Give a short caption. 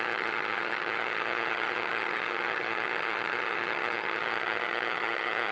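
CB radio receiver hissing steadily with a constant hum and a few steady tones over it, between transmissions on the channel.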